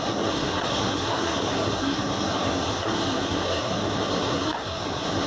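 Mushrooms and onions frying in oil in a nonstick kadai, stirred with a wooden spatula: a steady sizzle with a few light knocks of the spatula against the pan, the sharpest about three-quarters of the way through.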